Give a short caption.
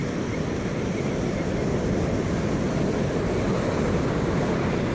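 Ocean surf breaking and washing up a sandy beach: a steady, deep wash of noise.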